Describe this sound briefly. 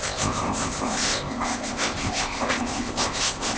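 Hands rubbing back and forth over a sheet of paper laid on a beeswax foundation sheet in a wired wooden hive frame, a run of repeated scraping strokes. The rubbing presses the foundation down so that it touches the frame wires all over.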